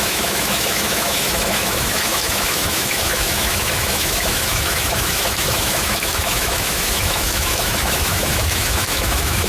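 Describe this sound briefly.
Heavy rain pouring down steadily, a dense hiss of rain falling, heard through an open window.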